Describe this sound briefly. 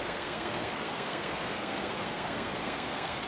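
Large waterfall pouring into a rocky gorge: a loud, steady rush of falling and churning white water.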